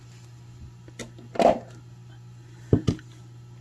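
Light metallic clicks and taps from steel jewelry pliers and a small chain being handled as the pliers are taken off a just-closed chain link and put down, with two sharper clicks close together near the end.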